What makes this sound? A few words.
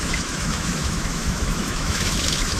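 melting ice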